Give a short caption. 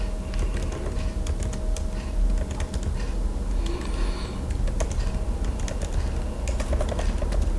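Typing on a computer keyboard: irregular runs of key clicks with short pauses, over a faint steady low hum.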